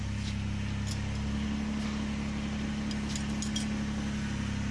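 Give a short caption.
Kubota compact tractor's diesel engine running steadily.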